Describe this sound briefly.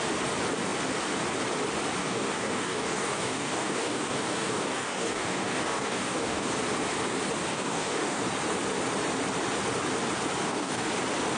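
Shallow rocky mountain stream rushing steadily over stones.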